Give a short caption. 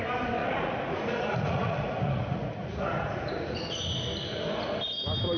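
Players' voices and shouts echoing around a large indoor basketball hall during a stoppage.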